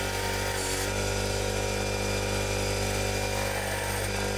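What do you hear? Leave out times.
Bench grinder's wire wheel running at full speed with a steady motor hum while a hand-plane frog part is held against it and wire-brushed clean. The tone shifts slightly a couple of times as the part is pressed to the wheel.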